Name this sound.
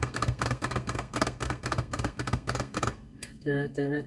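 voice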